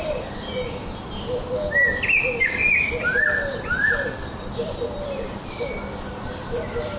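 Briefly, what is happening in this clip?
Birds singing.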